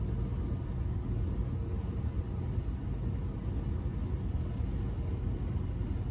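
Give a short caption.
Steady low rumble of a vehicle's engine and tyres cruising at highway speed, heard from inside the vehicle, with a faint constant hum above it.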